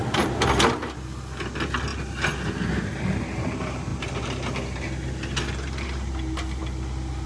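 Excavator engine running steadily while its bucket scrapes and clanks through dirt and gravel; the loudest clatter comes about half a second in, with lighter knocks after.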